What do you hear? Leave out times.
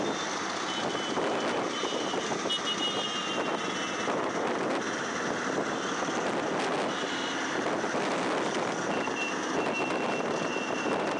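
Auto-rickshaw riding in traffic: its small engine running steadily under heavy wind and road noise.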